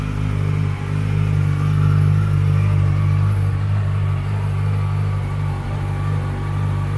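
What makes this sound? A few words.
motorcycle engine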